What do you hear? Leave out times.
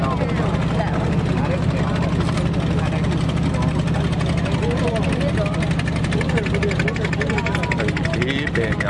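A boat's engine running steadily with a constant low hum, with faint voices of people talking over it.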